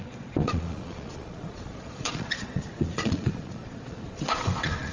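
Badminton rally: rackets striking the shuttlecock, a sharp crack every one to two seconds, about five hits in all.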